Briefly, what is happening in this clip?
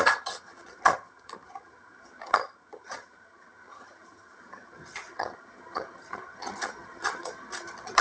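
Plastic casing of an LCD TV being prised apart with a plastic pry tool: irregular clicks, creaks and scraping as the snap-in clips along the edge are worked loose.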